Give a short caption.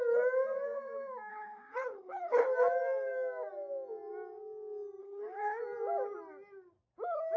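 Several Alaskan Malamutes howling together in long, overlapping, wavering notes.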